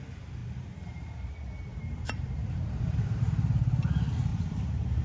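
A motorbike engine running close by, its low pulsing hum growing louder from about two and a half seconds in. A single sharp click about two seconds in.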